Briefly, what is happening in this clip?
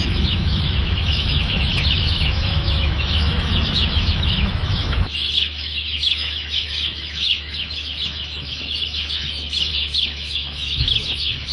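Outdoor birdsong: many small birds chirping and calling in a steady high-pitched chorus.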